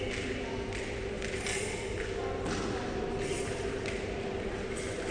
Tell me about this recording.
In the last day of fencing course, the use of contact alarms are introduced. Therefore you can hear several bouts going on simultaneously. Appears to build in intensity of combat/competition